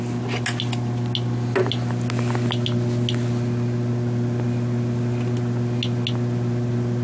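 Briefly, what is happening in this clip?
Handheld Geiger counter (Inspector EXP) being moved onto a piece of uranium glass.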